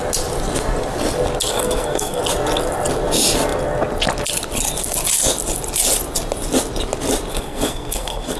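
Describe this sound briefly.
Close-up crunching bites and chewing of a crisp, flaky round pastry with a sesame-coated rim, with many small crackles as the layers break.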